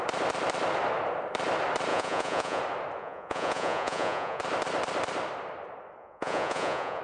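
AR-15 rifle in 5.56/.223 firing rapidly, shot after shot in long strings with short breaks, each string ringing with a long echo. The firing stops about six and a half seconds in and the echo fades out.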